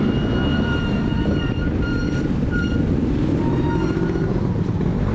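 Trials motorcycle engine running under riding load, its pitch rising and falling near the end. A thin high whine comes and goes over it.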